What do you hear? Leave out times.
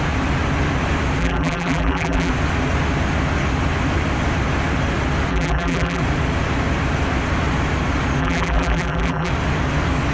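Ship's diesel engine-room machinery running, a loud, steady drone with a low hum that does not change.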